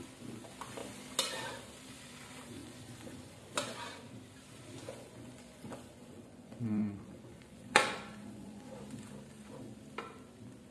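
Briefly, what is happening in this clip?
Water spinach sizzling in a hot wok just after going in wet.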